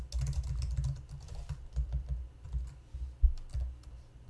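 Typing on a computer keyboard: a quick run of keystrokes, then scattered key presses with one louder stroke about three and a half seconds in.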